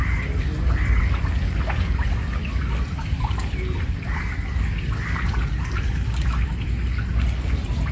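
Water trickling and pouring steadily, under a low rumble, with short chirps about once a second.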